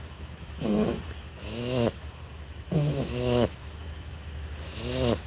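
Two sleeping Shar Pei puppies snoring in turn. Each breath is a short pitched snore that bends up and down, with a hiss of air, about one a second.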